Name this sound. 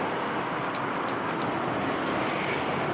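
car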